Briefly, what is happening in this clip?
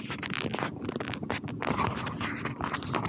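Handling noise from fingers rubbing and tapping on a small action camera right at its microphone.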